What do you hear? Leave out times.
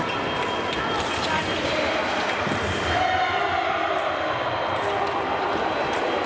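Busy fencing-hall ambience: a steady wash of overlapping voices and calls from teams and spectators, broken by repeated sharp knocks of fencers' feet stamping on the piste.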